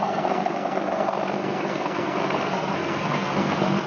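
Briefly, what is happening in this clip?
AH-64 Apache attack helicopter flying low past, its main rotor and twin turboshaft engines running loud and steady.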